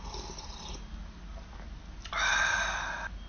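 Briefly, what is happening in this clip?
A man sipping soup from a glass.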